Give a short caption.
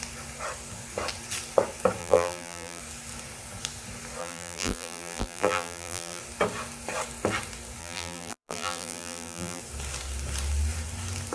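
Wooden spoon stirring and scraping food in a nonstick frying pan, with irregular knocks of the spoon against the pan over a steady frying sizzle. Spice powders are being sautéed with chicken, carrot and egg.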